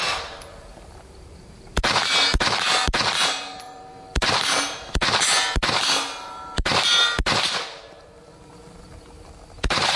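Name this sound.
rifle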